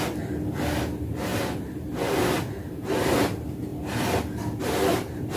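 Quick series of short puffs of breath, one about every half to three-quarters of a second, blowing on a lit coconut-shell hookah coal held in tongs. A faint steady hum runs underneath.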